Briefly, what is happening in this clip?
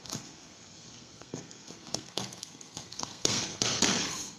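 Scissors cutting through packing tape on a cardboard box: scattered snips and taps.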